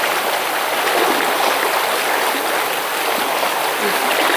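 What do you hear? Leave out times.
Open river water flowing past a snowy bank.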